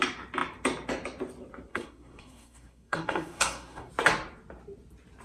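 Clicks and scrapes of a Remington 700's detachable magazine being handled with an empty .223 case and worked up into the rifle's magazine well, in two bursts: a run of light clicks at the start and a louder cluster a little after three seconds in.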